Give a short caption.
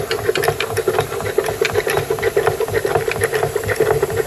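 Märklin 16051 live-steam model compound engine running, a rapid, steady clatter of exhaust beats and working rods that grows gradually louder.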